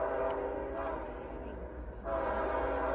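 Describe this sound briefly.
CSX freight locomotive's air horn sounding as the train approaches: a chord of several steady notes that eases off and swells again in a series of blasts.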